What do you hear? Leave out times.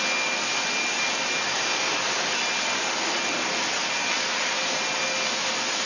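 Steady rushing noise of a radiator brass tank soldering machine running on a factory line, even and unbroken, with a couple of faint steady tones over it.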